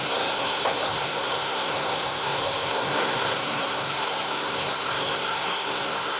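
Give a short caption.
Electric hand mixer running on high, its beaters whipping chocolate frosting in a glass bowl: a steady motor whine at one even pitch.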